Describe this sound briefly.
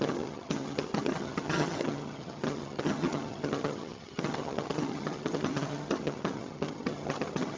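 Dense barrage of aerial firework shells bursting in quick succession, bangs and crackle overlapping almost without a break.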